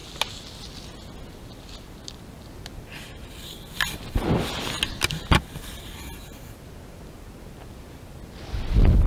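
Bull elk at a trail camera, nosing and rubbing against it: scraping and knocking on the camera housing, a cluster of sharp knocks about halfway through and a heavier thump near the end.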